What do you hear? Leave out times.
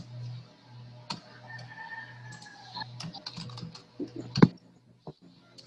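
Typing on a computer keyboard: rapid key clicks in two spells.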